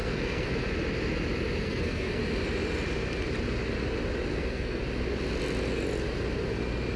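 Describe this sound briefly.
City street traffic: car and motorcycle engines running close by over a steady low rumble.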